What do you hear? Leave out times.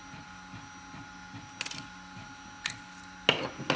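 A Scrib3D P1 3D printing pen being taken apart by hand with a small screwdriver.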